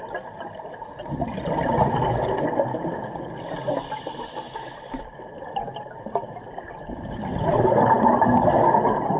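Scuba diver breathing through a regulator underwater. A long burst of bubbling exhaled air comes about one and a half seconds in and again near the end, with the thin hiss of an inhale through the regulator between them. The bubbling exhales are the loudest part.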